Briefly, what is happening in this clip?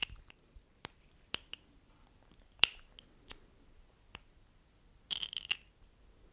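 Close-miked ASMR mouth sounds: lips coated in gloss smacking and parting with sharp, wet clicks, irregularly spaced, a dozen or so louder ones among softer ones.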